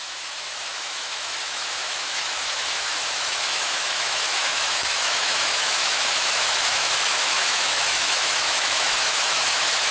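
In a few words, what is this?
hiss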